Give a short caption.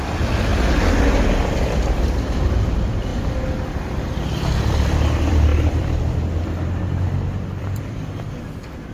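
Motor vehicles passing close by on a road.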